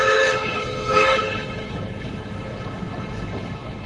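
Steam whistle of the paddle steamer Kingswear Castle blowing two short blasts, several steady tones at once, as she pulls away from the quay.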